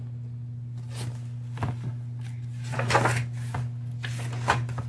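Pages of a hardcover picture book being turned by hand: a handful of brief paper rustles, the loudest about three seconds in, over a low steady hum.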